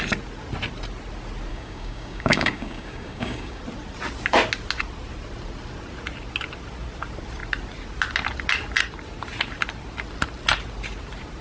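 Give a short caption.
Small clicks, taps and light clatter of metal parts and shafts being handled and fitted into the round black housing of a vintage kitchen mixer attachment during reassembly.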